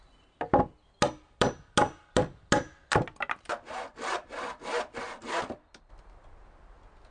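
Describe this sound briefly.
Hand saw cutting across a wooden board.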